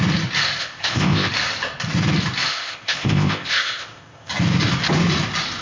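Motorbike engine being cranked over and over in short bursts about once a second, each about half a second of fast firing pulses, without settling into a steady run.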